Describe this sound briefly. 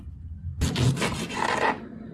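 Serrated knife sawing through a lemon on a cutting board.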